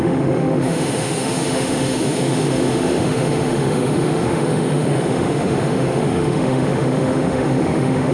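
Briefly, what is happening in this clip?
Sri Lanka Railways Class M4 diesel locomotive's engine idling with a steady hum.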